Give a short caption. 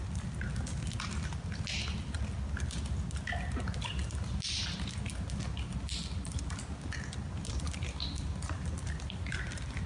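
Footsteps crunching and scuffing over grit and rubble on a wet concrete floor: scattered small crackles and clicks, with a few sharper ones, over a steady low rumble.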